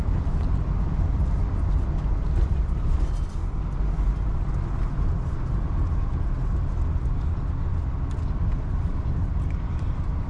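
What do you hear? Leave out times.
An RV on the move: a steady low rumble of engine and road noise.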